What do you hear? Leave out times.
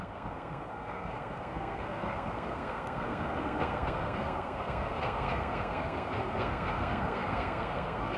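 TEM2 diesel-electric locomotive hauling a train of open wagons, its diesel engine running and the wheels clicking over the rails.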